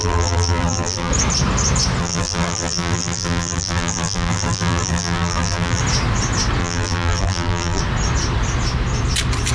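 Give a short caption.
Truck engine idling with a steady low hum.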